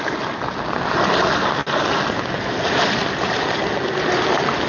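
Steady rushing, splashing noise of floodwater covering a street, with a momentary dropout a little under two seconds in.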